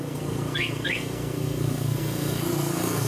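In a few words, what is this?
engine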